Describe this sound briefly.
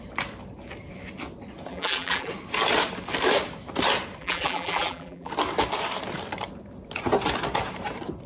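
A man eating a sub sandwich close to the microphone.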